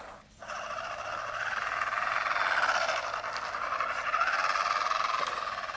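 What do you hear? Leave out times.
Brushed 35-turn electric motor and gear drive of a small 3D-printed RC car whining, the pitch rising and falling as the car speeds up and slows, dropping away briefly a few times.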